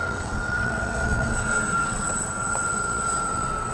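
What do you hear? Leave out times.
Electric twin-motor TwinStar RC model plane flying overhead.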